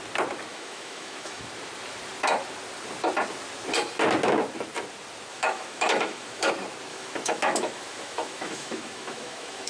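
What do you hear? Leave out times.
Metal spring snap links clicking and clattering as they are hooked onto the tie-down eye rings in a pickup truck bed.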